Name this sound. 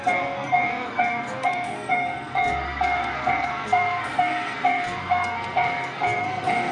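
level crossing bell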